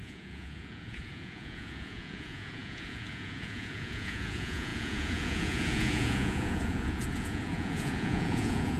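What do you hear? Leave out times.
Motor vehicle traffic driving past close by.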